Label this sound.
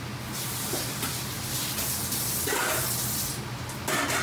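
water tap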